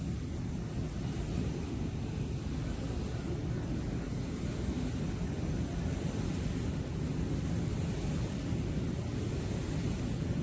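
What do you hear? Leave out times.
Rice crispy ball production line running with a steady machine noise and a thin high whine, while a stream of puffed rice balls pours with a rushing patter into a plastic bin.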